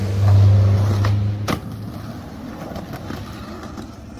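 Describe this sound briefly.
Skateboard rolling on a concrete sidewalk, wheels rumbling.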